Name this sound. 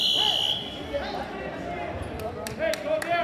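whistle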